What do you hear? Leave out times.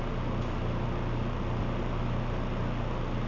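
Steady mechanical hum with an even rushing noise, the sound of a motor-driven fan running, with a few faint clicks.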